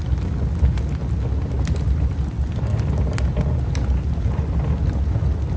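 Wood fire crackling, with scattered sharp pops, over a steady low rumble of howling wind.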